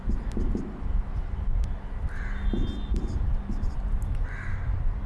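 A crow cawing twice, about two seconds apart, over a steady low rumble.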